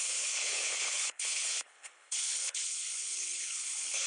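A 60,000 PSI waterjet's stream hissing hard against a spinning roller skate wheel. The hiss cuts off abruptly for a moment about one and a half seconds in, and again for half a second around two seconds in. A faint falling whine runs under it in the second half.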